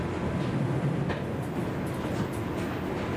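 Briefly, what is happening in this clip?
Interior running noise of a JNR 201 series armature-chopper-controlled EMU motor car (Moha 201-172) travelling at speed: a dense, steady roar of wheels and traction equipment with steady humming tones over it.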